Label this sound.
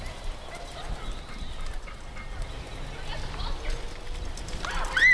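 outdoor ambience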